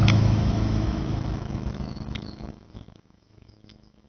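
A steady low hum that fades away over about three seconds to near silence, with a few faint clicks.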